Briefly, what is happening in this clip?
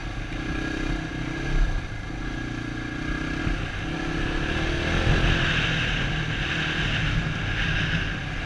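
Dirt bike engine running under a rider on a dirt trail.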